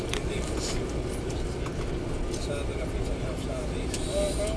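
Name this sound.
bus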